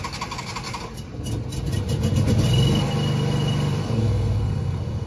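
An engine turning over on its starter for about a second with fast, even pulses, then a deeper low engine rumble that swells to its loudest around the middle and slowly eases off.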